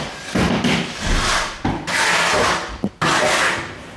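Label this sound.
trowel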